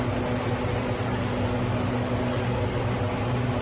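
A running machine makes a steady hum over an even rushing noise, unchanging throughout.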